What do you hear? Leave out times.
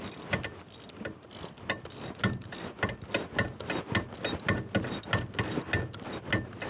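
Socket ratchet wrench clicking rapidly as it turns bolts on an old car's rear axle housing, with a few louder metal knocks.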